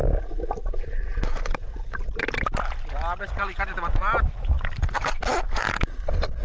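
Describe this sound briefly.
Muffled underwater water noise and low rumble picked up by a camera held underwater, with muffled voices coming through.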